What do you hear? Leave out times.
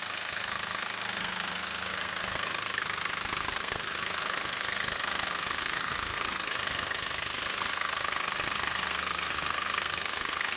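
Impact wrench hammering steadily as it drives a bearing puller's spindle, pulling the main bearing off a Yamaha XT600 single-cylinder crankshaft.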